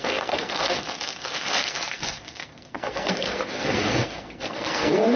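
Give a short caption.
Packaging being handled: plastic wrapping crinkling and cardboard rustling as a softbox studio-light kit is unpacked by hand, with scattered sharp clicks and knocks as parts are set down.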